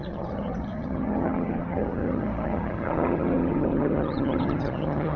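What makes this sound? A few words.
aircraft engine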